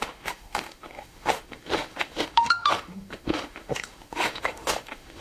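Close-miked eating sounds: a person chewing, slurping and smacking their lips in quick short clicks, with a brief squeaky slurp about two and a half seconds in.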